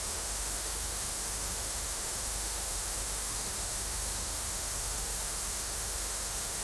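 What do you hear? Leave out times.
Television static from a blank channel: a steady, unbroken hiss, strongest in the high treble, with a low rumble underneath.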